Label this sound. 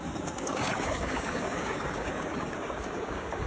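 stream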